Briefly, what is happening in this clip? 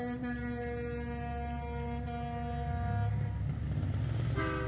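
Semi trucks' air horns blasting again and again as the rigs pass, over the low sound of diesel engines running.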